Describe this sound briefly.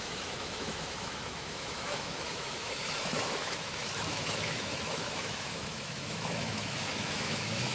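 Shallow creek rushing over rocks while 4x4 trucks drive through it, their engines running low and their tyres splashing through the water.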